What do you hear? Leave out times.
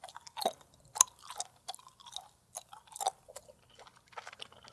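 Bubble gum being chewed close to the microphone: quick, irregular wet smacks and clicks of the mouth.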